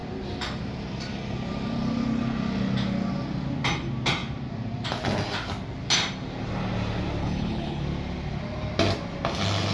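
Arc welding on a heavy tractor part: stretches of crackling from the welding arc, broken by several sharp metallic clinks and taps.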